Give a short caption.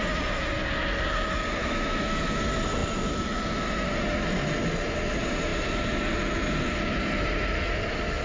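Mountain bike rolling at speed: a steady rush of wind and tyre noise with a low hum that drifts slowly in pitch as the speed changes.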